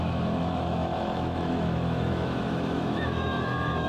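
Small bumper-boat engines running with a steady, even drone.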